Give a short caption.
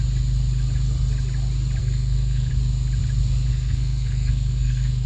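Steady low rumble of a vehicle on the move.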